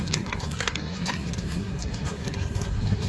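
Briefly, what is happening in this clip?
A Cane Corso's teeth being brushed with a toothbrush: scattered small wet clicks of the brush on the teeth, with the dog chewing and licking at it.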